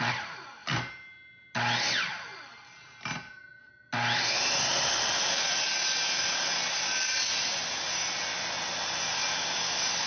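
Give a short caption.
A DeWalt corded circular saw blipped a few times, each short burst of the motor dying away.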